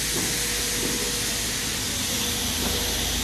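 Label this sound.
hiss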